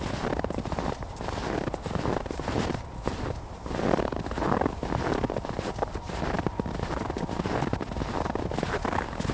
cold and windy afternoon (-10 degrees celsius), snow walk, steps in the snow, short description of the situation by hensch
Descriptions Of Places And Landscapes: december 4, 2010